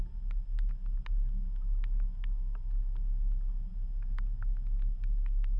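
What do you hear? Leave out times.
Boat's outboard motor running steadily as a low drone, with scattered small clicks and knocks from gear being handled on deck.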